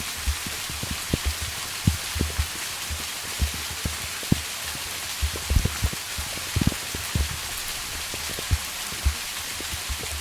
Parc Saint Nicolas, Angers, France - (589 ORTF) Waterfall
Recording of a waterfall. From some perspective, this could be perceived as a "broken recording", but I guess this is exactly the situation, where unwanted elements sound quite interesting and fit pretty well. The recorder was placed too close to the waterfall, thus big droplets from splashes were hitting its boxing.
Recorded with Sony PCM D100